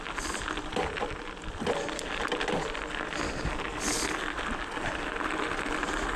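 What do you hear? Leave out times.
Hardtail e-mountain bike riding along a forest trail: a steady rush of tyres rolling over dirt.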